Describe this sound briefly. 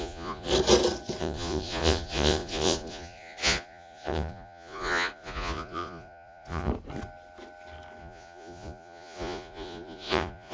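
Hand router plane paring thin shavings off a tenon cheek in repeated scraping strokes, with sharp clicks and knocks as the plane is set down and its blade depth adjusted.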